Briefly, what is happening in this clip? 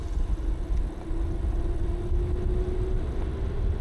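Wind rumbling on the microphone of a mountain bike in motion, with a faint steady hum that slowly rises in pitch.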